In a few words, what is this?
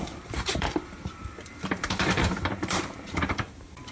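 flour shaking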